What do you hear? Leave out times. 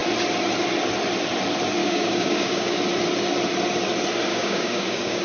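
Pool equipment pump motor running steadily on high speed, a constant hum with a couple of steady tones over a rushing noise, as it pushes water through the heater's plumbing.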